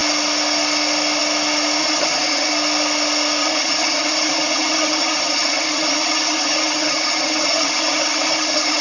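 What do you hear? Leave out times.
CNC router spindle running at a steady speed while its bit carves relief into MDF board: a constant high-pitched whine over a steady low hum, with no change in pace.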